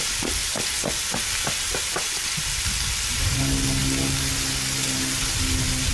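Quick running footsteps on pavement, about three a second, over a steady hiss, fading out about two seconds in. From about three and a half seconds a steady low hum of a motorcycle engine idling.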